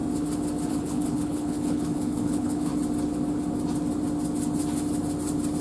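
Steady hum with one strong held low tone and a fainter higher one, unchanging in level throughout.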